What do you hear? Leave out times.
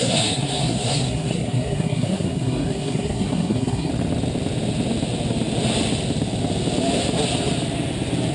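Mini motocross bike engine heard from on board while riding laps of a dirt track, its revs climbing and dropping with the throttle through the turns and jumps.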